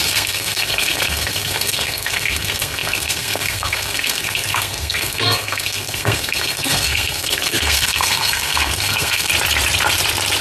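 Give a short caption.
Breaded fish fingers frying in hot oil in a stainless steel pan: a steady crackling sizzle, with a few sharp clicks of the spatula against the pan as they are turned.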